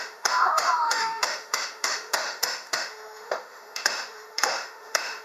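Wooden rolling pin smashing pretzel sticks in a plastic zip-top bag on a countertop: sharp, crunching knocks about twice a second, crushing the pretzels into pieces.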